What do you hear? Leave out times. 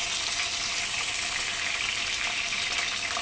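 A whole chicken frying in hot oil in a pan: a steady sizzle with small scattered crackles.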